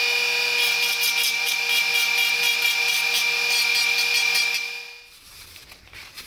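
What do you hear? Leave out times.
Small handheld rotary tool with a grinding-stone bit running at a steady high whine while it grinds against the plastic housing of a cordless drill, with a fast scratchy rasp from the bit.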